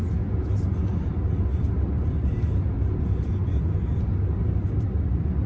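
Car cruising at highway speed, heard from inside the cabin: a loud, steady low rumble of road and engine noise.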